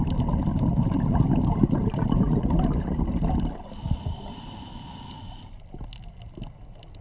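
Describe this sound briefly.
Scuba diver's regulator breathing heard underwater: long rushes of exhaled bubbles, two long ones with a shorter one between, separated by quieter stretches as the diver breathes in.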